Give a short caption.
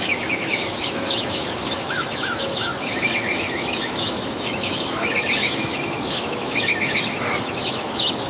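Many birds chirping continuously over a steady background noise.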